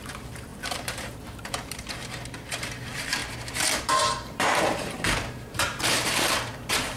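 Roast drippings poured through a small mesh strainer into a glass measuring cup, faint at first. From about three and a half seconds in come knocks and clatter of the metal pan and strainer being handled and set down, and near the end a single ringing metal clink.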